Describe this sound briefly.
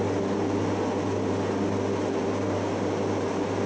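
Primus FX105 commercial washing machine turning a duvet in its drum during the final rinse: a steady motor hum that stays even throughout, with faint clicks from the tumbling load.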